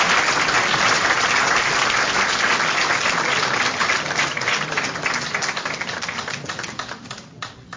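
Audience applauding: dense clapping that thins out and fades over the last few seconds, ending in a few scattered single claps.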